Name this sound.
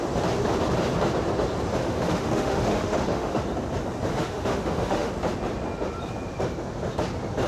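subway train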